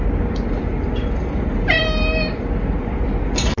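A domestic cat meows once, a single short call held steady in pitch, about halfway through.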